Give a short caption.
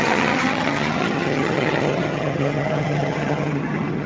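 Dassault Rafale's twin M88 turbofan engines roaring as the jet passes very low overhead on its landing approach with gear down.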